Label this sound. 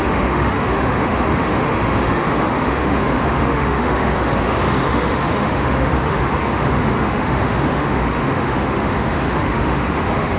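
ambient noise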